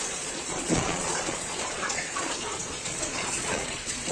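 Splashing and wet rubbing as hands scrub the loosened hair off a goat carcass scalded with hot water, an even watery patter with a few soft slaps.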